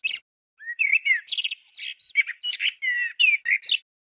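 Small birds chirping and twittering: a quick run of short, high calls and trills with brief pauses between them.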